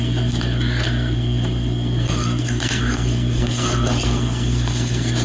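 2022 Topps Fire baseball cards being handled: faint slides and light ticks of card stock as cards are moved through the stack and set down, over a steady low hum.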